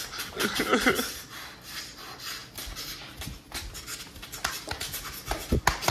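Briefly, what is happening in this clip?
Knocks, thumps and rubbing of close-up movement and a handheld phone being jostled.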